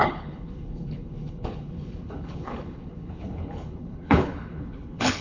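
Kitchenware being handled: a ceramic plate is set down on a granite countertop with a sharp knock. A few lighter clatters follow, then two louder knocks near the end, the last with a short metallic ring, like a utensil or pan striking the counter.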